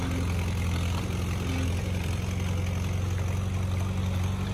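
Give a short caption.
Diesel engine of heavy earthmoving machinery running steadily at a loud, even level.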